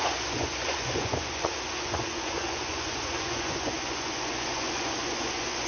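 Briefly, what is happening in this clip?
Lxd2 narrow-gauge diesel locomotive hauling a train slowly towards the listener.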